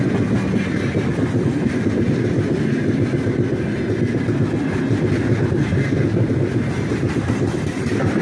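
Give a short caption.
Heavy loaded freight train of open gondola wagons rolling past close by: a steady rolling rumble of wheels on rails.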